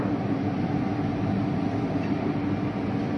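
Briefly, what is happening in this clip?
Steady rumbling background noise.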